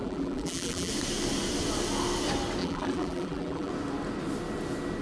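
Seoul Metro Line 2 subway train running, heard from on board as a steady low rumble, with a hiss over it from about half a second in to about three seconds.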